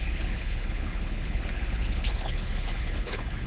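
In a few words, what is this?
chewing ice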